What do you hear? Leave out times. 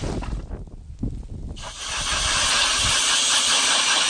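Milwaukee Fuel brushless cordless drill spinning an ice auger through lake ice, in bursts with two short pauses. The first stretch is a steady motor whine.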